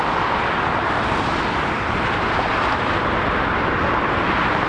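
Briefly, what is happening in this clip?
Jet engine noise of a Boeing 777F on final approach, its GE90 turbofans giving a steady rush.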